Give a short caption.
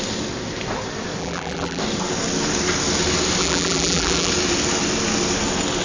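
Venison steaks sizzling on beef tallow in a cast-iron pan over a wood fire, the high-heat first sear. The sizzle swells and eases a few times over a steady low hum.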